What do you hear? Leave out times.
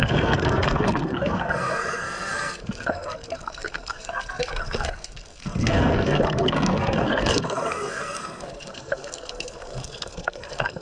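Underwater scuba breathing through a regulator.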